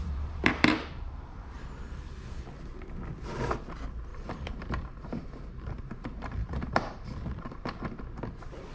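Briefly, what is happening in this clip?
Scattered clicks, taps and knocks of hard plastic body panels and bolts being handled and fitted on a Kawasaki Ultra 310 jet ski.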